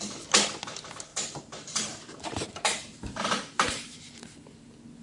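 Smartphone being picked up and handled: a quick series of rustles and knocks against its microphone, dying away about four seconds in.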